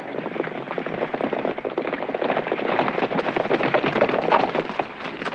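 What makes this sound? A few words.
horse hooves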